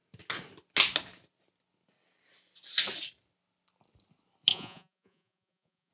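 A few short crinkling rustles from a plastic pack being handled close to the microphone, about four in all, with faint ticks between them, as smoking material is taken out for rolling.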